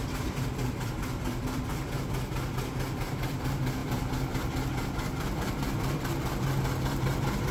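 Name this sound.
engine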